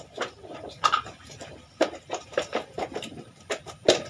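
A knife scaling and scraping a papuyu (climbing perch) held in the hand: about a dozen irregular sharp clicks and scrapes. The loudest come about a second in and near the end.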